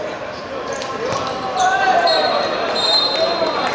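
Players' shouts on a five-a-side football pitch, then a referee's whistle blown in one long, steady blast from just past two seconds in, signalling the goal.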